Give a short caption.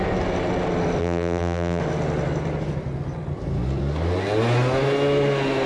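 Yamaha Passol moped with a swapped-in Yamaha Jog engine, heard from on board while riding.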